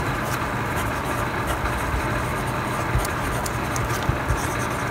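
A pen writing on paper: faint, irregular scratching strokes.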